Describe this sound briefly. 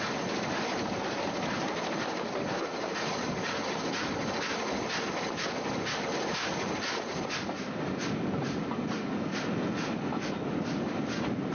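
Steam-hauled passenger train behind Bulleid West Country Pacific 34046 Braunton running at speed, heard from an open carriage window. There is a steady rush of wheels, rails and passing air.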